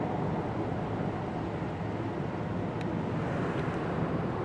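Steady engine and road noise of a truck heard from inside the cab, with a small click about three seconds in.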